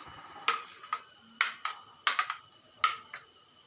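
A plastic blender jar, held upside down, knocked about ten times at irregular spacing against a glass bowl, each knock ringing briefly, as thick lentil batter is shaken out.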